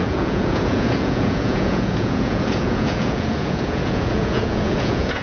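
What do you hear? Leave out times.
Steady low rumble of a rescue vessel's engines and hull working through heavy storm seas, heard inside the wheelhouse, with a few brief knocks or rattles.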